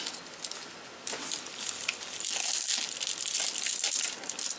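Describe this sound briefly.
Plastic wrapping crinkling and beads and metal charms clicking as a beaded chunky charm dangle is handled.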